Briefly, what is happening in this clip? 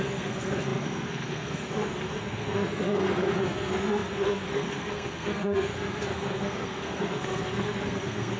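Yellow jackets buzzing around the phone's microphone: a steady wingbeat drone that swells as individual wasps fly close, with a few sharp ticks.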